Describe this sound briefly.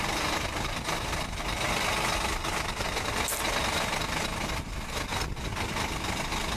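Ford Ranger pickup driving along a dirt road, heard from inside the cab: steady engine and tyre noise.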